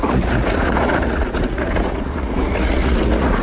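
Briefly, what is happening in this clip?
Mountain bike riding down a rough trail, with wind rushing over the microphone and tyres rolling over dirt and rock. Frequent short clatters and knocks come through as the bike hits bumps.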